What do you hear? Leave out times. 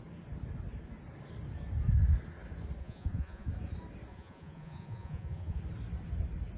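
Steady high-pitched chorus of insects, continuing unbroken. A few brief low rumbles come and go.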